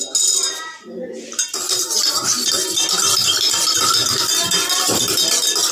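Metal spoon stirring water in a stainless steel tumbler, clinking rapidly and continuously against its sides from about two seconds in. A single sharp clink comes near the start.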